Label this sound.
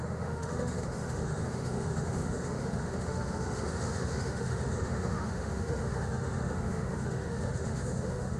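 aircraft engine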